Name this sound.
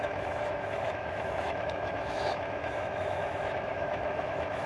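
wood lathe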